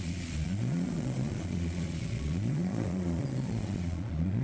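BMW E46 325's straight-six engine revved in repeated short blips, about one a second, each rising and falling in pitch. It is being run through a test replacement muffler to judge how deep and quiet its exhaust note is.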